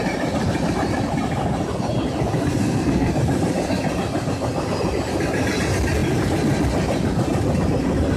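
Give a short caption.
Freight cars of a long mixed manifest train, tank cars and covered hoppers, rolling past close by: a steady, continuous noise of steel wheels running on the rails.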